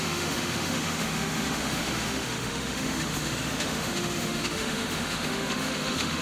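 Small open boat's motor running steadily at speed, with water rushing past the hull.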